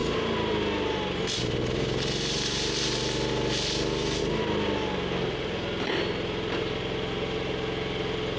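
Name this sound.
welding arc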